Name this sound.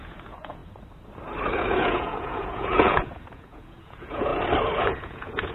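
RC car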